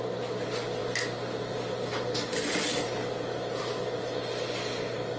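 Cotton fabric rustling as hands arrange a dress's top and gathered skirt under the presser foot of an industrial sewing machine, with a louder rustle in the middle and a light click about a second in, over a steady low hum.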